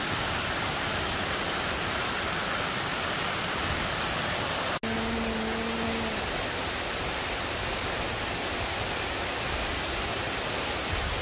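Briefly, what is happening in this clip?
Steady rush of a mountain waterfall and stream, an even hiss of falling water.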